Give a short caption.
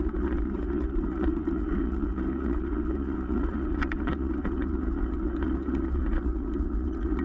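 Wind rushing over the microphone of a camera riding on a mountain bike, together with the steady rumble and rattle of the bike rolling over paving blocks. A few loud knocks stand out.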